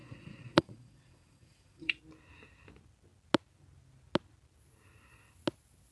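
Five sharp clicks spaced irregularly a second or so apart over a quiet room, the first the loudest, with faint high-pitched sounds between them.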